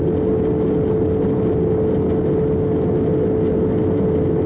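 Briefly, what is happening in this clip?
Steady cabin noise inside an Airbus A321 in flight: the engines and rushing air make a constant loud roar, with a steady humming tone on top.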